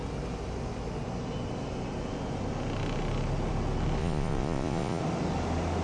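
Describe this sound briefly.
City bus engine heard from inside the bus, moving off and gathering speed, its low drone growing steadily louder.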